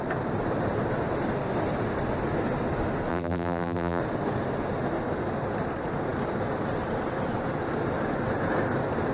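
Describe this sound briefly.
Steady rushing of river water, an even wash with no breaks or changes.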